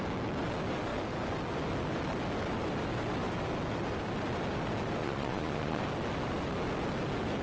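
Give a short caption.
Steady rush of slipstream wind on the camera's microphone through the open window of a small high-wing plane in flight at about 110 mph, with the aircraft's engine blended into it.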